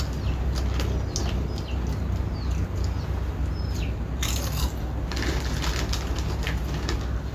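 Foil potato-chip packets crinkling in the hands and chips being crunched, with a denser stretch of crinkling a little past halfway.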